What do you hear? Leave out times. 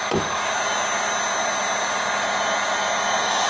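Handheld electric heat gun running steadily, its fan blowing hot air with a faint high whine, used to post-heat paint protection film on a car mirror.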